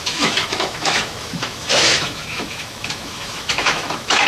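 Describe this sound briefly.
Aluminium guide rail being shifted and handled on a perforated worktable: a series of light clicks and knocks, with a few short sliding scrapes.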